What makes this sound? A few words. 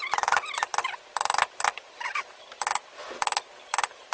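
carving gouge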